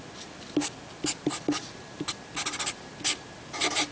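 Sharpie permanent marker writing on paper: a series of short, separate pen strokes as letters are drawn.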